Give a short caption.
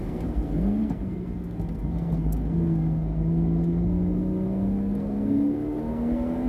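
Porsche Boxster S engine through a modified exhaust, loud, its pitch climbing under acceleration and dropping off again several times as the car is driven hard around a race track.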